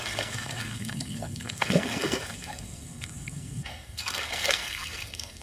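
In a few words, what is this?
water splashing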